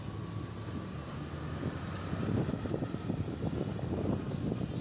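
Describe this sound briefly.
Wind rumbling on the microphone while riding along a road, with road and vehicle noise mixed in.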